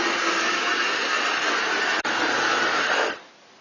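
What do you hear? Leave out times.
Model railway locomotive running around the track with a steady hiss.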